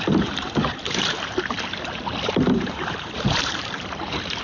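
Double-bladed paddle strokes from a tandem sea kayak: the blades dip and splash in the water in an uneven rhythm, with water washing along the hull. A few sharper splashes or knocks stand out, the loudest about two and a half seconds in.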